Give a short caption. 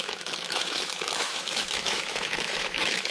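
Plastic packaging bag crinkling and rustling in bursts as it is handled.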